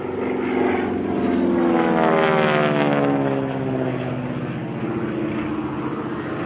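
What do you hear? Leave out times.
Propeller airplane's piston engine and propeller droning steadily.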